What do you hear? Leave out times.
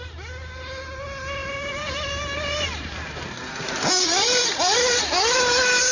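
Modified Picco Boost two-stroke nitro engine in a 1/8-scale Xray XB8 buggy, revving up and down in a high-pitched whine as the buggy is driven on gravel.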